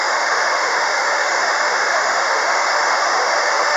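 Kubota Lexia MR1000 tractor running steadily under load as it works a straw-covered field with a rear-mounted tiller. The engine and the tilling make a constant, even noise.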